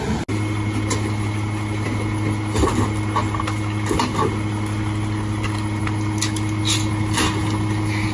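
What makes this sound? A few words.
garbage truck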